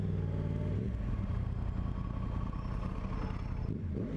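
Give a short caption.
Sportbike engine heard from the rider's position, its pitch rising and falling several times as the bike accelerates and rolls off the throttle through traffic, ending on a sharp rise.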